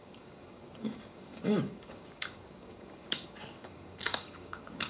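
Close-up mouth sounds of someone eating juicy raw vegetables: faint chewing with sharp wet smacks and clicks of the lips and tongue, and a short hummed "mm" about 1.5 seconds in.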